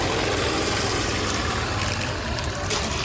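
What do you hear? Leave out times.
A clear plastic bag of dry cat food rustling and crinkling as it is pulled out of a tote bag and handled.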